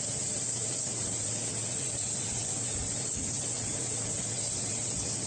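Steady high hiss over a faint low hum, with a few faint ticks.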